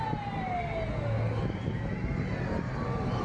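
A siren tone winding down in pitch over about two seconds, then a steadier siren note near the end. Under it runs the low, steady running of a tractor engine towing a float, with crowd noise.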